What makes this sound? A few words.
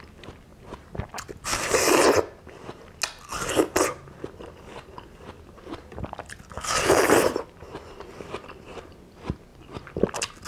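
eating watermelon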